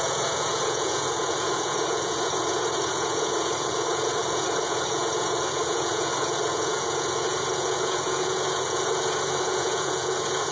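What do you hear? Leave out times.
Nissan 300ZX twin turbo's V6 engine idling steadily. It is running for a coolant bubble test, and the owner suspects a leaking head gasket.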